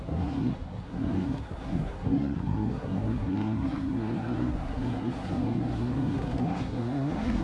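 Dirt bike engine revving up and down under throttle on rough single-track, its pitch rising and falling every second or two as the throttle is opened and rolled off.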